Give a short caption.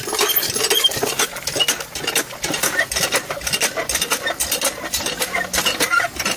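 Cast-iron hand pitcher pump being worked stroke after stroke, its handle and plunger clanking and clinking, as it draws water into a plastic container held under the spout.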